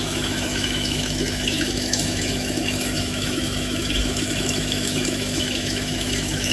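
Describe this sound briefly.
Water running and splashing steadily into a koi fry tank, with a steady low hum underneath.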